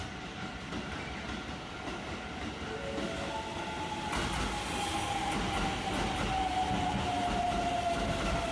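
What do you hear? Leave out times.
Shin-Keisei N800 electric train pulling into a platform and braking to a stop. Its Toyo Denki IGBT VVVF inverter gives a tone that falls in pitch as it slows, and the wheels clack over the rail joints. A steady high whine follows.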